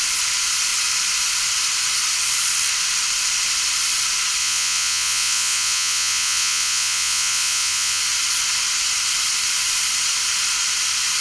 River Drava, Maribor, Slovenia - bridge fountain from underwater
hydrophone recording of underwater life in the river drava, accompanied by fountains that spray water into the river from the old bridge.
14 June 2012, 22:05